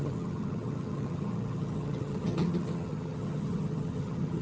Heurteauville, France - Jumièges ferry
The Jumièges ferry charging cars and crossing the Seine river.
17 September 2016, 12:00